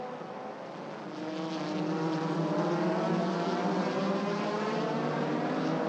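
A pack of small open sports-prototype race cars running at high revs, several engines heard at once at different, shifting pitches. The sound gets louder about a second in.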